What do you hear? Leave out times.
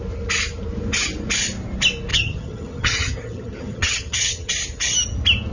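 Caged grey-cheeked bulbul (cucak jenggot) singing energetically: quick runs of short, loud notes, some with a rapid warble.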